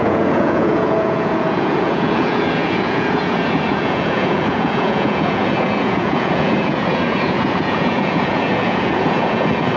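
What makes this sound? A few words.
passenger train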